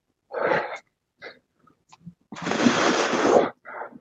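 A man breathing hard from exertion during resistance-band rows: a short, forceful exhale about half a second in, a few faint puffs, then a longer exhale of about a second near the three-second mark.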